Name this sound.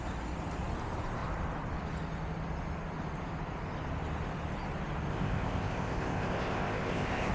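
car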